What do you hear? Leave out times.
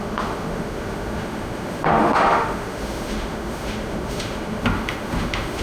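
Wooden spatula knocking and scraping against a nonstick frying pan as soft khoya (mawa) is broken up and stirred. There are scattered light taps.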